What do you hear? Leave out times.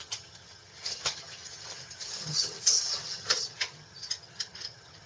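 Scattered light clicks and taps of small objects being handled.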